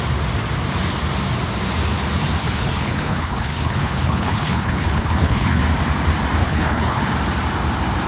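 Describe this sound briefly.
Steady low engine rumble over a wash of traffic-like noise, with no sudden sounds.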